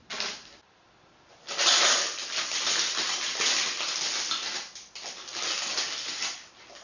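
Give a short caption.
Metal rods and hard plastic parts of a flat-pack shoe rack clattering and clinking as they are handled and moved about, in irregular runs.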